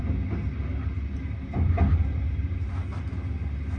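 Intercity passenger coach rolling along the track, heard from inside the car. A steady low rumble of wheels on rail, with a few short clacks, swells louder for a moment about two seconds in.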